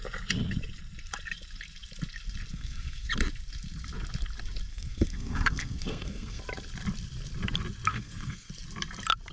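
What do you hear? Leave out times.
Water sloshing and gurgling around the microphone, over a steady low rumble, with scattered sharp clicks and knocks.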